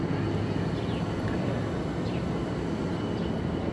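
Outdoor ambience: a steady low background rumble with several short, falling bird chirps scattered through it.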